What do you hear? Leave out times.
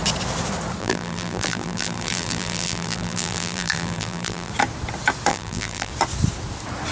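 Wooden table parts knocking and clicking against each other as they are picked up and slotted together by hand.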